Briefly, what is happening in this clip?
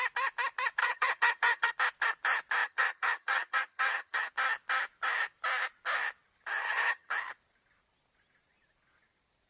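A hen calling.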